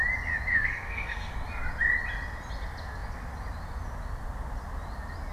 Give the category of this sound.
Soundscapes > Nature